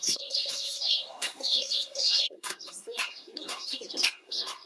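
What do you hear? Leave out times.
Outdoor workshop ambience with birds chirping and voices, broken by many sharp knocks as palm midribs are chopped and split with a cleaver on a wooden block.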